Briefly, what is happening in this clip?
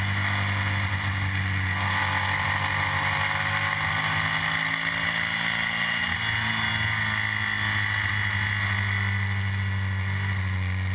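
Onboard sound of a classic BMW racing sidecar outfit's engine pulling hard at high revs, its pitch rising and falling through the gears.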